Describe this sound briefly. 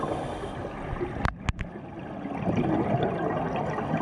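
Scuba diver breathing through a regulator underwater, recorded through the camera housing.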